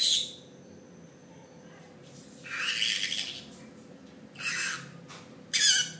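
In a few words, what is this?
conure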